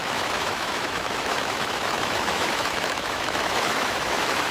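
A downpour of rain falling steadily on the fabric of an MSR Elixir 2 two-person backpacking tent, heard from inside the tent.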